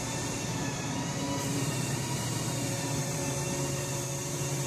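Komo VR 825TG CNC router running with its head down on a sheet, a steady loud noise of the spindle cutting and the dust extraction pulling air, with a strong high hiss that turns a little brighter about one and a half seconds in.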